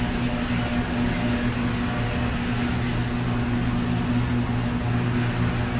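Steady electrical machinery hum heard inside an overhead steel-mill crane's cab: a low drone with a steadier higher tone over a constant hiss, with no knocks or bangs.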